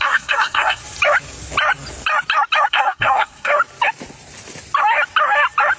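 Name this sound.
dog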